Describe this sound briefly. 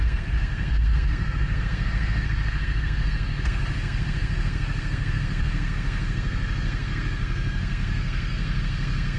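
The 2015 Ducati Multistrada's twin-cylinder engine running at low town speed, heard from on the bike.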